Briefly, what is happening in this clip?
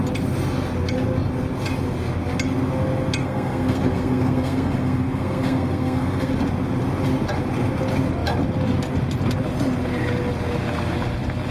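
Hydraulic excavator's diesel engine working steadily under load with a held whine, while its bucket scrapes and digs through broken shale rock, with scattered clacks and knocks of rock against steel.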